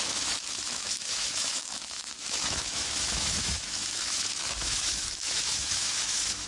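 Bubble-wrap packing stuffing crinkling and crackling continuously as hands pull it out of a leather satchel.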